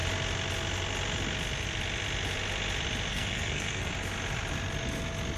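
John Deere 3046R compact tractor's three-cylinder diesel engine running steadily as the tractor drives with its front-mounted snowblower, with a thin steady whine under the engine note.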